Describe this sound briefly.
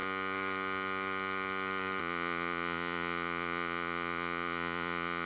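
MIG welding arc on a DIY CNC welding rig, a steady humming buzz that runs without a break as the torch lays a continuous bead.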